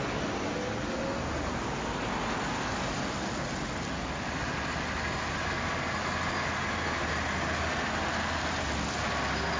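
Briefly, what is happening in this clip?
Procession of big modern diesel farm tractors, John Deere and Fendt among them, driving past one after another with cars in between: a steady, loud mix of engines running and tyre noise on wet tarmac.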